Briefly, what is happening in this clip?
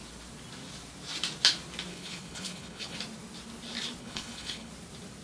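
A sheet of origami paper being folded and creased by hand: faint rustling with scattered sharp crackles.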